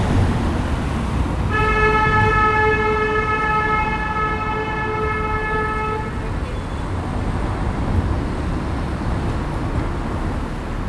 Santo Ildefonso, Portugal - Rua Formosa
Traffic jam.
Zoom H4n
Porto, Portugal, 8 December 2014